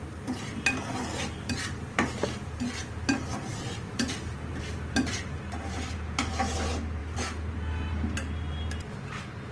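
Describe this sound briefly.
Steel slotted spoon stirring and scraping semolina frying in ghee in a steel pan.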